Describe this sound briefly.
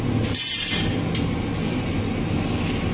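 Steady low machine hum of a working bakery, with four short sharp noises scattered through as dough rounds are pressed and dimpled by hand.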